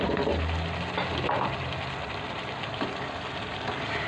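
Chicken and kachnar buds sizzling as they fry in a pot, with a spoon clattering against the pot as they are stirred: a quick run of sharp knocks in the first half-second, then a few scrapes and knocks.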